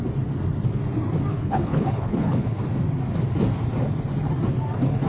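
Steady low engine rumble, with faint voices in the background.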